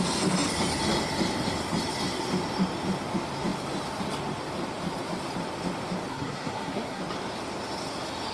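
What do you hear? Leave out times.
BR Ivatt Class 2 2-6-0 steam locomotive No. 46521, a two-cylinder engine, running slowly under steam.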